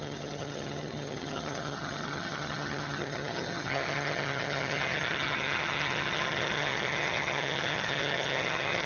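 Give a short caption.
Ford 860 tractor's four-cylinder engine running steadily under load while it pulls a Massey Ferguson dyna-balance sickle bar mower cutting standing oats.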